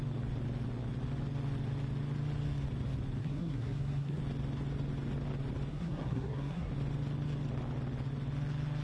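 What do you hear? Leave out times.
Multirotor drone's electric motors and propellers humming steadily.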